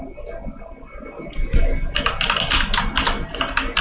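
Two faint clicks, then a fast burst of typing on a computer keyboard from about halfway through, the loudest part.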